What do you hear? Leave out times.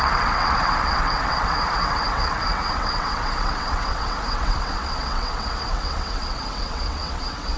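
An insect trilling steadily at a high pitch, in fast even pulses, over a low rumble.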